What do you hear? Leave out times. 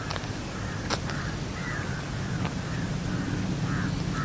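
Crows cawing over and over, a long run of short harsh calls.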